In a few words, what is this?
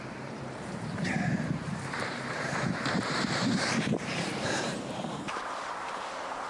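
wind noise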